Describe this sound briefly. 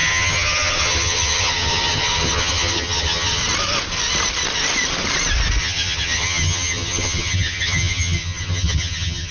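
Axial Capra UTB18 RC crawler's brushed motor and gearing whining as it drives.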